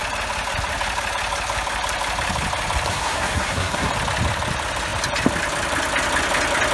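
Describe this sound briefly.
Massey Ferguson 35 tractor's diesel engine running steadily.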